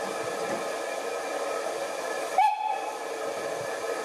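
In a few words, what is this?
steam locomotive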